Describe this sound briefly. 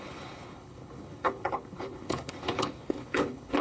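Vacuum tubes being pushed into their sockets on a tube amplifier chassis, a 6L6 power tube among them.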